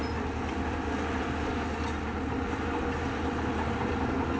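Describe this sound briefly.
Heavy diesel earthmoving machinery, a crawler bulldozer and dump trucks, running steadily under load.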